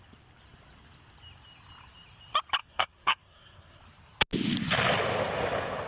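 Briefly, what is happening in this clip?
Wild turkeys calling.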